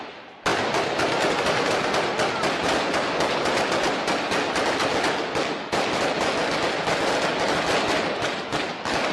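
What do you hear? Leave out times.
Dense, continuous automatic gunfire from rifles, many rapid shots overlapping with no pause.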